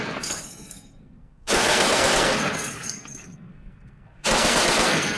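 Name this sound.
machine gun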